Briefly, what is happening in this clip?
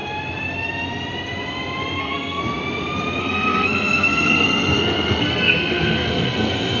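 ZSSK class 661 electric multiple unit pulling away.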